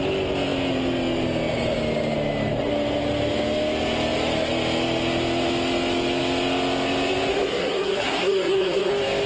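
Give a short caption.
Super Late Model stock car's V8 racing engine under full throttle, heard from inside the cockpit.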